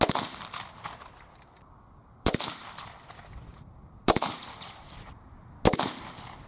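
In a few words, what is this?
rifle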